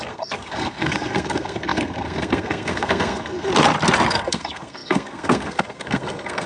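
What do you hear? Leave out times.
Child's plastic ride-on toy loader rolling over dirt and gravel, its hard plastic wheels and body clattering and knocking.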